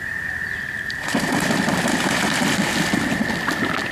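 Waterfowl beating their wings in flight: a rapid fluttering flap that starts about a second in and runs on, over a steady high-pitched whine.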